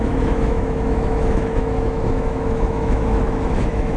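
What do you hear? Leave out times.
BMW R 1250 GS Adventure's boxer-twin engine running at a steady highway cruise, with heavy wind rush on the microphone. The drone holds one steady pitch throughout.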